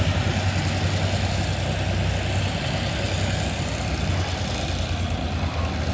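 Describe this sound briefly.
Freight train of boxcars and loaded flatcars rolling slowly past, a steady rumble of wheels on rail with scattered clanks from the wagons.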